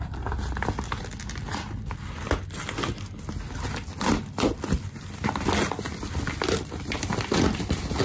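A bubble-lined Amazon paper mailer being torn open by hand: crinkling, crumpling paper with sharp rips, loudest about four seconds in and twice near the end.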